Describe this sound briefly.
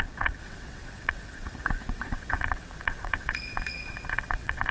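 A bicycle rattling and clicking as it is ridden over a rough paved path, in irregular clusters of sharp knocks as the wheels hit bumps.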